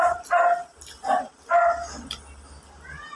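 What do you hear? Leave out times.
A dog barking and yipping in quick runs of short, high barks, with brief pauses between the runs.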